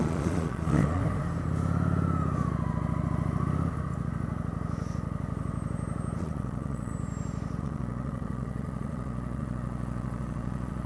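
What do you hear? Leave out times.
Motorcycle engine idling steadily at a stop.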